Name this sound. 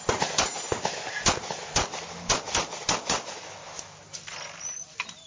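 pistol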